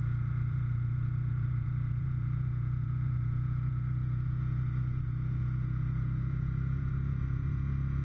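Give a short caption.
A 2004 Aprilia Futura's 1000 cc V-twin engine running steadily at road speed, heard through a camera mounted on the fuel tank, with road and wind noise.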